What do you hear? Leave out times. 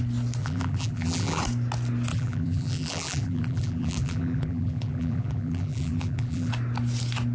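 Handling noise from unpacking a photocard in a clear plastic toploader: a few short rustling, tearing scrapes of paper and plastic.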